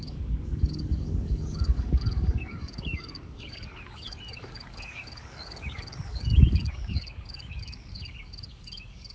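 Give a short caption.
Insects chirping in a steady, even pulse, with scattered short high chirps.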